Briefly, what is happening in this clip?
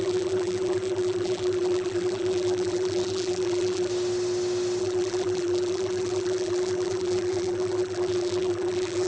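A steady, unchanging hum on one tone.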